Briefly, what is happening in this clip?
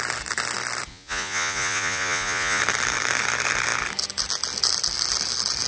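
Arc welding on steel: the welding arc crackles and sputters steadily, throwing spatter.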